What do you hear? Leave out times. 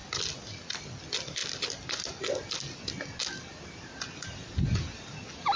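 Grey francolin pecking among pebbles.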